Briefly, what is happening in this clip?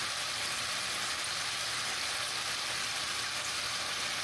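Oliebollen dough fritters deep-frying in a pot of hot oil: a steady, even sizzle.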